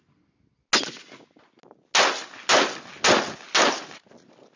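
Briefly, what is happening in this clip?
Rifle fire on a range: about eight single shots, each a sharp crack with a short echo.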